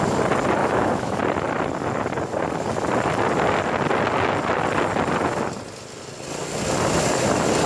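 Go-kart engine running as the kart drives along, with wind rushing over the microphone. The noise drops briefly about six seconds in, then picks back up.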